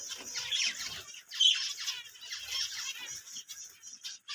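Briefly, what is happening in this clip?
A colony of zebra finches calling over one another, a dense, continuous chatter of many short high calls that swells louder in stretches.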